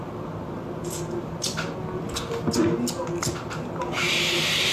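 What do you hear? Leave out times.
Hissing draws on a vape and exhaled vapour.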